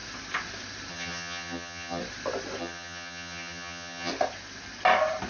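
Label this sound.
plate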